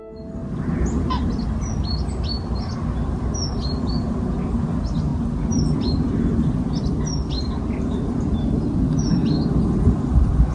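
Birds chirping with many short, high notes over a steady low rumble, with a brief sharp burst of noise near the end.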